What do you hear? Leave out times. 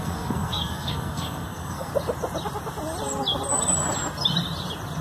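Chickens clucking now and then as they feed together on a heap of fresh-cut grass.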